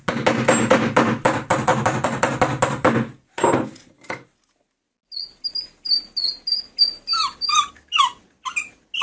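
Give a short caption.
Threaded steel bolt, nut and washers being worked on a plywood wheel.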